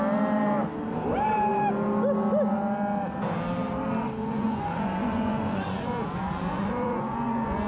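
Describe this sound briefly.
A herd of cows and calves mooing constantly, many calls overlapping one another.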